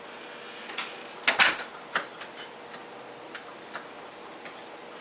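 Scattered light clicks and scuffs from a cat batting at a fuzzy wand toy dragged over carpet. The loudest is a short cluster of clicks about one and a half seconds in, with a single sharper click about half a second later.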